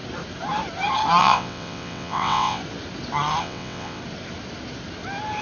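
Domestic waterfowl honking, about five calls, the longest and loudest about a second in and a softer, lower one near the end.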